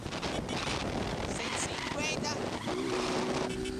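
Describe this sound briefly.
Motorcycle engine running at steady road speed with wind rushing on the microphone.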